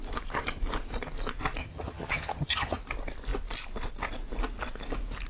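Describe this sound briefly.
Close-miked chewing of soup dumplings: a dense run of quick, wet mouth clicks and smacks.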